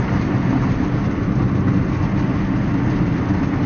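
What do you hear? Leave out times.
Steady road and running noise heard inside the cabin of a moving Chrysler PT Cruiser: a continuous low rumble.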